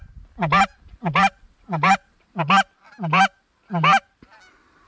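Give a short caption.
Canada goose honks, loud and close.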